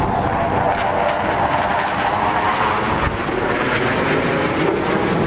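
Jet engine noise from the U.S. Air Force Thunderbirds' F-16 Fighting Falcons, four flying in diamond formation: a loud, steady sound whose tone shifts slowly.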